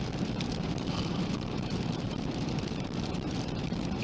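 Steady road noise inside a moving car's cabin at highway speed, tyres and engine, with scattered faint ticks of raindrops hitting the windshield.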